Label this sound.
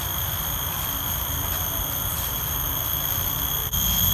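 insects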